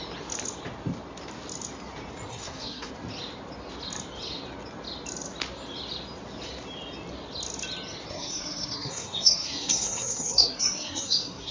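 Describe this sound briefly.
Garden birds singing: many short, high chirps and calls.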